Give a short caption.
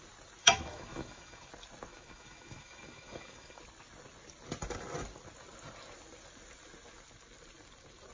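Patongko dough sticks deep-frying in a pan of oil, a faint steady sizzle with small crackles.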